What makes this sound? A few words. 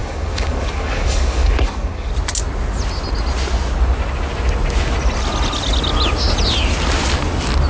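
cricket bat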